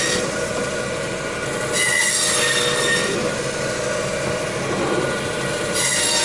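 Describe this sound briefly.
Meat band saw running with a steady hum.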